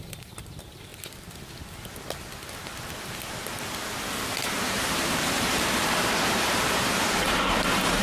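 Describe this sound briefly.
The opening of a dark ambient witch-house track: a rain-and-thunderstorm wash that swells steadily louder.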